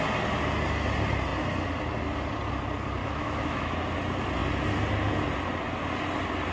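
Tractor engine running steadily under load, driving a front-mounted snowblower that cuts through a snowbank and throws snow.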